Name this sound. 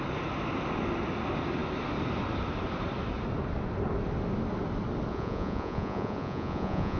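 ocean surf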